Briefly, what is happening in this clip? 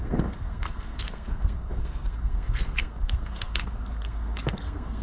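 Opening a can of Spam and handling the meat and packaging by hand: a run of small clicks, crinkles and scrapes.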